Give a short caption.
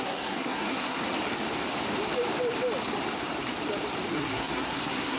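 River water flowing, a steady rushing noise.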